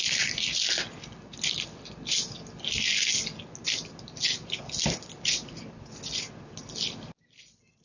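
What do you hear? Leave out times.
Wet, sticky peeling and tearing of fat and sinew being stripped from a raw wagyu beef knuckle, in many short rasping pulls with a few sharp clicks.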